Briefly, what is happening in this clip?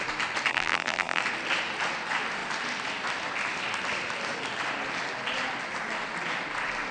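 Audience applauding steadily: many hands clapping in a continuous patter with no break.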